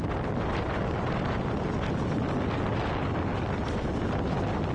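Mini buggy's 196cc single-cylinder OHV engine running steadily under way, mixed with wind buffeting the microphone.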